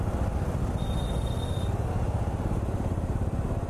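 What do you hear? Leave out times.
Bajaj Dominar 400's single-cylinder engine running at low speed through stop-and-go traffic, heard from the rider's seat as a steady low rumble.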